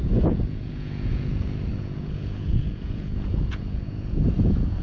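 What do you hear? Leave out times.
An engine running steadily with a low, even drone, with a couple of short rumbling gusts on the microphone.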